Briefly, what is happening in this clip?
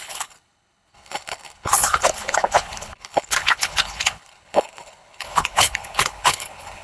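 Car tyre crushing things in a run of short clips, each one a burst of sharp cracking, crackling and crunching, with silent gaps between clips. The first burst is water-bead-filled light bulbs cracking under the tyre.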